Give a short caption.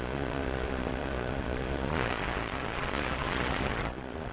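Pterodactyl Ascender II ultralight's engine and propeller running steadily in flight, with wind rushing over the microphone.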